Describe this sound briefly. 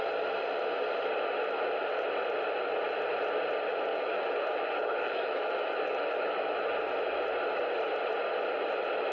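Loud, steady static hiss, thin like a radio's, that does not change.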